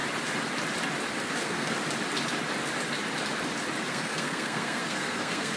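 Steady rain falling: a faint, even hiss with scattered ticks of individual drops.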